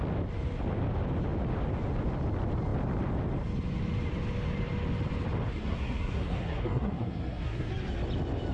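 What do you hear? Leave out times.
Go-kart running at speed over dense, loud rushing noise.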